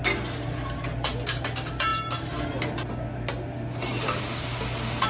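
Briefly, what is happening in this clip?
Metal spatulas clicking and scraping on a hot steel teppanyaki griddle.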